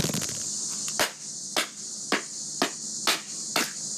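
A bare hand striking a piece of cardboard box again and again, sharp blows in an even rhythm of about two a second. A steady high chirring of insects runs behind.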